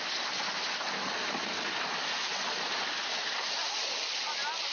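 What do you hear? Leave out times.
Steady rush of water along a sailing yacht's hull and bow wave as it moves through the sea.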